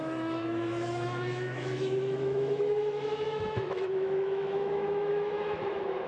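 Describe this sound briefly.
Group C prototype race car's engine accelerating hard.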